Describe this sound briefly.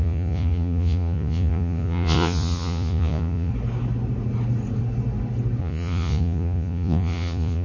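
Soft, irregular swishes and rustles of cotton T-shirt strips being pulled taut and stretched through the hands.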